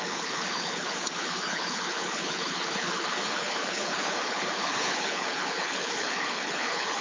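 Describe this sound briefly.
Steady rushing hum of a flatbed CNC knife cutter's vacuum hold-down blower, running without change while the cutting head stands idle.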